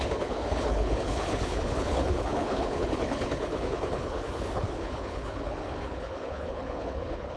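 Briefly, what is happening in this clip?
Triple Crown RoadRailer train, highway trailers on rail bogies, rolling past with a steady low rumble and wheels clicking over rail joints.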